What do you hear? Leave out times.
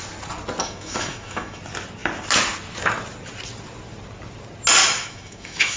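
Soft rustles and slides of paper inserts being handled and fitted onto the metal rings of a six-ring planner binder.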